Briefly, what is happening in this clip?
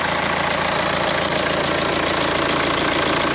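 BMW N47 four-cylinder diesel engine idling steadily, heard close up in the open engine bay.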